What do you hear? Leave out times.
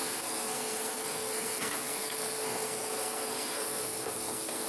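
Landis surface grinder's wheel grinding a tapered gib on the magnetic chuck: a steady, even hiss of the abrasive wheel cutting the metal, with a faint steady hum and a few light ticks.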